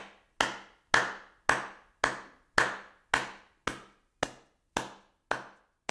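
A sharp knock repeating at an even pace, about two strokes a second, each a little fainter than the last and with a short ringing tail, like a single hit echoing away.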